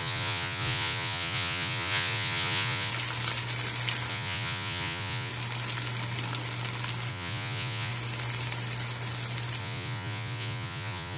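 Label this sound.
frying food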